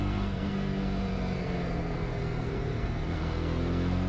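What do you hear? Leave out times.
Honda CB300R's single-cylinder engine under way, its pitch rising and falling several times as the throttle is opened and eased, over a steady low rush of wind on the microphone.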